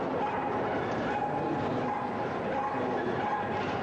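Dogs barking and yipping over the steady din of a crowded indoor show hall, with voices mixed in.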